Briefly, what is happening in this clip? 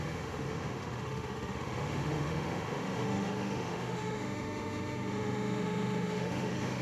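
Petrol engine of a Predator stump grinder running hard while its cutter wheel grinds into a large sequoia stump.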